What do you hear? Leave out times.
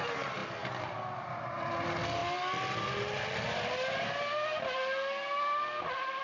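Ferrari F2002 Formula 1 car's 3.0-litre V10 going through a corner and accelerating away. Its pitch sags.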